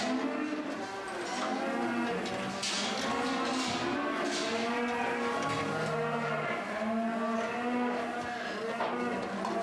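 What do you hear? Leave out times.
Many calves bawling at once, overlapping calls without a break, with a few brief knocks among them.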